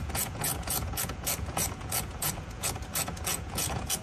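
Ratcheting hand screwdriver clicking rapidly, about five or six clicks a second, as plastic trim screws are driven in by hand.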